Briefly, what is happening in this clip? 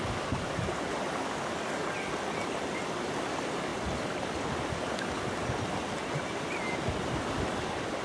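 A small river in flood flowing fast over a submerged grassy bank: a steady, even rush of water.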